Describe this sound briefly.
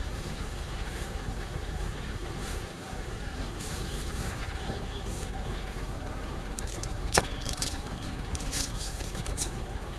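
A steady low hum runs under a few short, sharp clicks and light rustles from stiff paper herbarium sheets and dried specimens being handled.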